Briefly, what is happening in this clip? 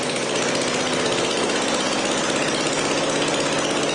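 Small single-cylinder replacement engine on a tow-behind leaf vacuum started up and running loud and steady without a muffler, driving the new modified impeller, which the owner judges unbalanced with a wobble but running all right.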